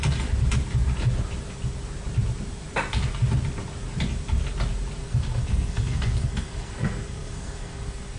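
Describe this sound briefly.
Irregular clicks and soft taps of typing on a computer keyboard, with low bumps of hands and body against the desk and a faint steady hum.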